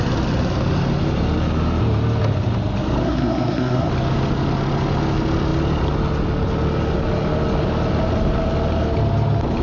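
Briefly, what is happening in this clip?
Small single-cylinder motorcycle engine running under way, heard close up from the rider's seat, with a steady hum whose pitch shifts a few times as the throttle changes.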